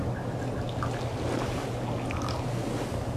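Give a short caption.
Hot water poured from a bamboo tea ladle (hishaku) into a tea bowl.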